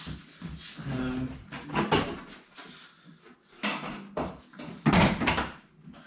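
A large cardboard box being handled and opened: cardboard scraping and rustling with a run of knocks, the loudest a thump about five seconds in.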